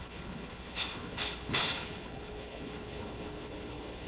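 Steady low hum from idle stage amplifiers, with three short hissing noises in quick succession about a second in, the last one the longest.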